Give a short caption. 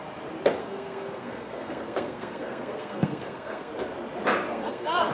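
Indistinct voices in a large indoor hall, with sharp knocks scattered throughout from ball play during a team match.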